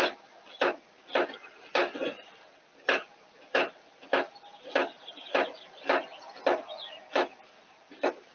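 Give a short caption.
Kitchen knife slicing carrots into thin half-slices on a cutting board.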